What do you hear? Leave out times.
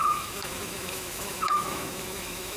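A steady insect drone.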